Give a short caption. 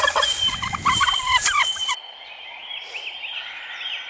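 Birds giving many short, repeated calls, in several clips cut together.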